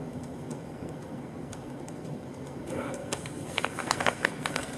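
Typing on a MacBook laptop keyboard: a few scattered key clicks, then a quick, dense run of clicks starting about three seconds in, over faint room tone.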